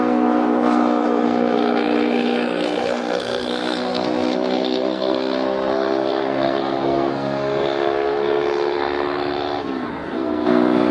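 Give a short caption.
Jet airliner engines.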